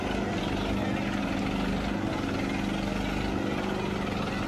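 Sonalika tractor's diesel engine running hard under heavy load in a tug-of-war pull, a steady, loud labouring note whose pitch shifts slightly near the end.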